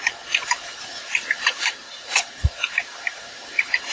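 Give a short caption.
Computer keyboard typing.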